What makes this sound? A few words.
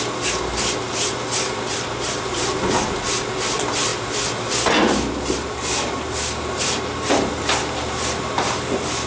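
spray bottle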